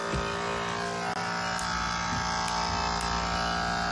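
Caresmith Charge Flex cordless massage gun running with a steady buzz from its percussion motor as it is used on the muscles, then switched off near the end.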